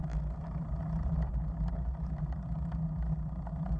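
Steady low rumble of wind buffeting a bicycle-mounted camera's microphone while riding, mixed with road noise.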